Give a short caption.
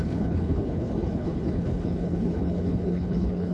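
Jet airliner cabin noise heard from a window seat: a steady engine rumble with a low constant hum, as the aircraft rolls along the ground before takeoff.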